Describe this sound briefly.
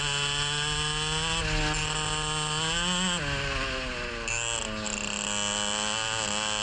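Racing kart's small engine at full throttle, its pitch climbing steadily along the straights and falling sharply several times as the driver lifts and brakes for corners, heard from a camera mounted on the kart. A steady high whine runs over it and drops out when the throttle is lifted.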